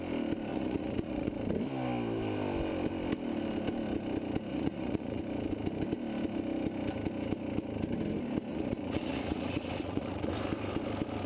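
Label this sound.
dirt bike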